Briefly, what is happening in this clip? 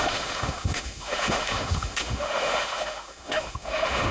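Shallow creek water being slapped and splashed by hand among submerged mangrove branches.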